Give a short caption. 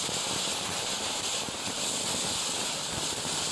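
Nico glitter-rain ground fountain spraying sparks.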